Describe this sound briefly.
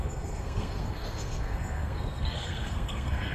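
A bird calling.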